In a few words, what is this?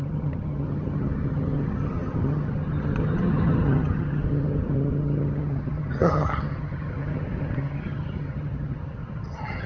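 motorcycle engine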